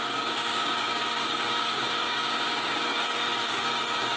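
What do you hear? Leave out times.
Ficco mixer grinder running steadily, its motor and blades whirring as they grind red chilli spice in the stainless steel jar.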